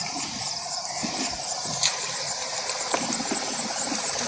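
Night chorus of chirping insects, crickets among them: a steady high pulsed chirping with a lower fast trill underneath, and a few faint knocks of handling. These calls are not frogs.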